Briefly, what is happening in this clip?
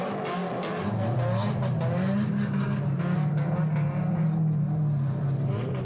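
Nissan S13 drift cars' engines revving up and down repeatedly as they drift, with tyres squealing and skidding.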